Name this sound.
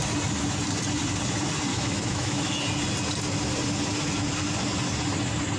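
machine hum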